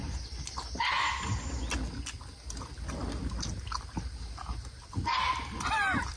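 A dog barking twice, then giving a short wavering, high-pitched call near the end.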